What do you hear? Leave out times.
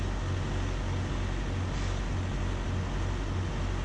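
Steady low rumble with a slight pulsing and an even hiss over it.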